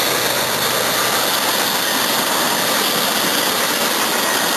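CSX freight train passing close by: diesel locomotives running and cars rolling on the rails, a loud, steady rumble with no horn.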